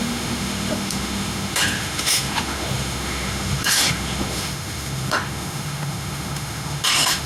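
A metal spatula scraping and knocking against a metal wok as beef is stir-fried with salt and sugar, about five sharp strokes spread through, over a steady low sizzle of the meat frying.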